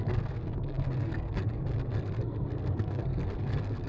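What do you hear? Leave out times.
Car driving at highway speed, heard through a dashcam: a steady low drone of road and engine noise, heavy with vibration, with frequent small rattles and knocks scattered through it.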